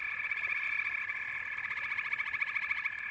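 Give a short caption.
A dense chorus of frogs calling: many rapid pulsing trills packed together at a high pitch, with one steady high tone running through them. It fades in and grows louder.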